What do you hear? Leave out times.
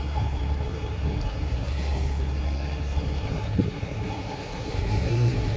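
Single-decker bus engine running with a low rumble as the bus pulls round and drives past close by, loudest as it passes.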